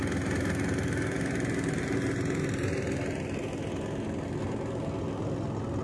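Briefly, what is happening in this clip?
A boat's engine running steadily, with an even, unchanging hum.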